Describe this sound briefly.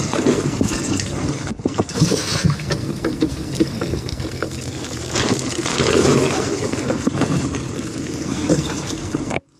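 Water trickling and pouring, in keeping with a bass boat's livewell being pumped out, under indistinct voices and scattered knocks.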